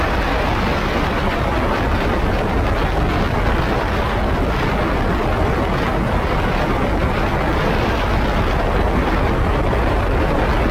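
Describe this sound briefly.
Suzuki Jimny driving along at road speed: a steady rush of road and wind noise.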